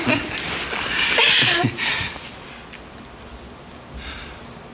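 A woman laughing softly and breathily, dying away about two seconds in.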